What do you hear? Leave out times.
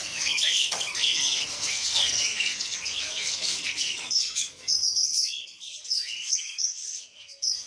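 Zebra finches calling constantly, a dense chatter of short high nasal calls from many birds at once, with flutters of wings as more birds fly in to feed.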